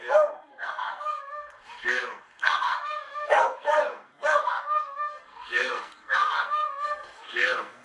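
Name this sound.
dog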